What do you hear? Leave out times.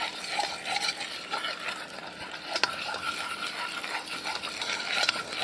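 Metal spoon stirring and scraping around a stainless steel wok as a lemon sauce simmers and is thickened with cornstarch slurry, a busy hiss of many small scrapes and clicks.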